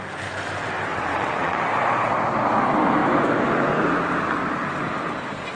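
A rushing outdoor noise that swells steadily to a peak three or three seconds in and then fades away, like something passing by.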